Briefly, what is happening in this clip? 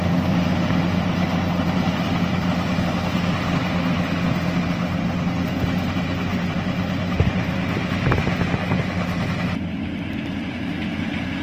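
Yanmar rice combine harvester running steadily as it cuts and threshes rice, a steady engine-and-machinery drone with a few short knocks.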